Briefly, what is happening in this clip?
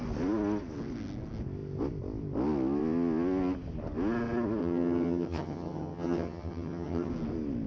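Motocross bike engine revving up and dropping back over and over as the rider opens and chops the throttle through the jumps, heard close up from a camera mounted on the bike.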